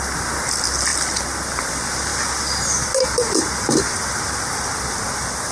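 Steel kitchen utensils clinking: four quick metallic knocks a little past halfway, over a faint steady low hum.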